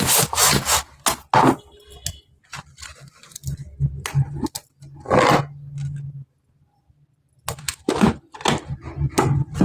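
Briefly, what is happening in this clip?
Fingers handling and twisting the neck of a small latex balloon.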